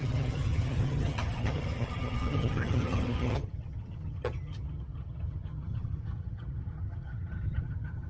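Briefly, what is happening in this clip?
Boat's engine running with a steady low rumble and hum.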